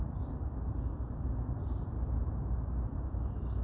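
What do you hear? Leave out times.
Outdoor ambience.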